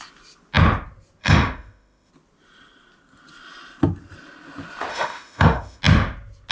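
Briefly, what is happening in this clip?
A chisel being struck into a pine board to chop a stopped groove.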